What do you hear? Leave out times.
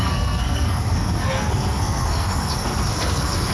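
The 1890 Cockerill steam tram locomotive runs past on tram rails and draws away.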